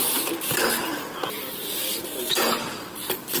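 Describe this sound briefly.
BMX bike hitting and riding along a concrete ledge: several sharp knocks and clatters.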